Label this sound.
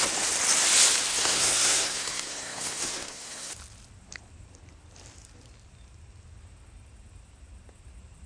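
grass rustling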